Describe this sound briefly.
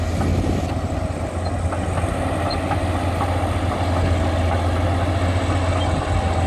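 Caterpillar D6D crawler dozer's six-cylinder diesel engine running steadily under load as it tows a scraper box that is cutting and loading topsoil.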